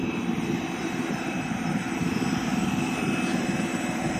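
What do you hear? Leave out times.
Steady roar of jet aircraft turbines with a constant high whine over it.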